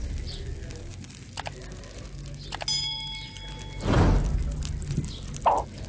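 Metal cookware being handled: one ringing clink about two and a half seconds in, among small knocks and two loud brief whooshes, at the start and about three and a half seconds in.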